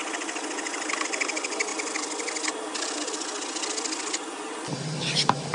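A fast, even mechanical ticking with a short break midway, from a source that cannot be made out. About four and a half seconds in it gives way to the rasping strokes of a hand plane shaving the edge of a pine strip.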